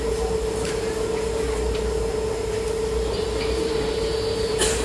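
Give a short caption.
Steady electrical hum at a single unchanging mid pitch, with a lower hum beneath it and room noise, and a few faint clicks.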